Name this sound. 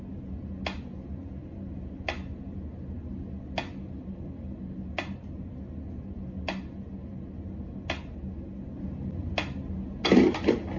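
cat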